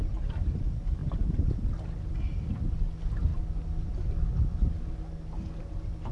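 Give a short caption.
Wind buffeting the microphone on an open boat, with scattered light knocks and rattles as a mulloway is unhooked on the boat floor.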